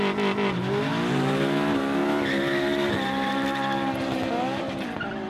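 A car engine revving hard and held high, with its tyres squealing and skidding on the asphalt as the car slides through a street trick. A steady high-pitched tyre squeal comes in about two seconds in and carries on, with the pitch of the engine and squeal shifting as the car turns.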